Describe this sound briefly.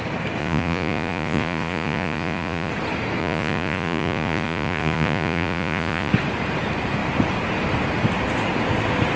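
Bicycle ridden over a dirt track, its tyres rolling on the gravelly surface.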